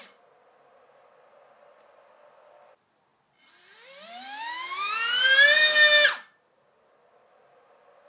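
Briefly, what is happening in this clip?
iPower iF1606-4100KV brushless motor on a thrust stand spinning a propeller up to full throttle.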